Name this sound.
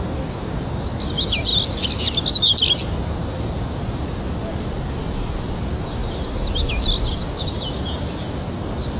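birds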